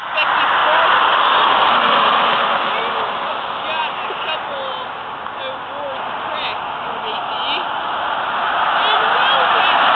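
Road traffic noise from vehicles passing on the road, one swelling up about one and a half seconds in and fading, another building toward the end.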